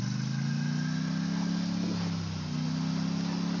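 Polaris Sportsman 850 ATV engine running steadily as it tows a sled. It eases off slightly about halfway through, then picks up again.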